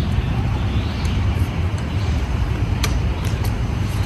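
Steady low outdoor rumble, with a few light clicks near the end as a disc and the cart's fabric pouch are handled.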